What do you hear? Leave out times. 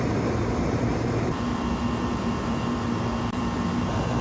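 2001 Comfortmaker 10 central air conditioner condenser unit running just after start-up.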